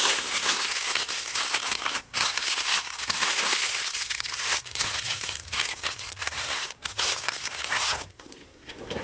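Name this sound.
aluminium foil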